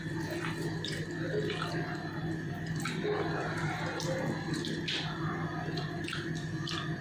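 Close-up mouth sounds of a man chewing a mouthful of rendang beef and rice, with irregular small clicks and smacks of lips and tongue. A steady low hum runs underneath.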